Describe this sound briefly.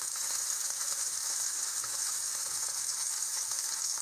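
Raw sausage patties just starting to fry in a nonstick skillet, sizzling in the hot fat: a steady hiss with scattered small crackles.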